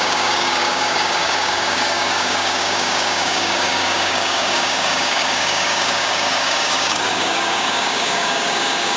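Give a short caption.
1961 Gallis 310B roof bolter running, its dust-suction blower the loudest part.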